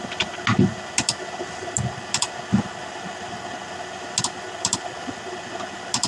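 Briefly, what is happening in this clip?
Scattered clicks of a computer mouse and keyboard, single and in quick pairs, as paragraphs and text styles are picked in a word processor.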